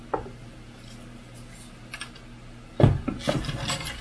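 A light knock, then about three seconds in a sharp thump followed by a second of smaller knocks and rattles: a small aluminium-framed Voron V0 3D printer being turned round and set down on a wooden workbench.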